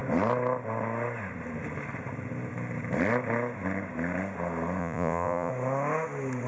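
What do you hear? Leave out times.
Rally cars taken hard through a tight bend one after another, engines revving up and falling back again and again through the gear changes, with tyre squeal and skidding.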